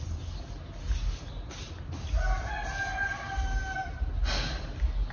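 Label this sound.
rooster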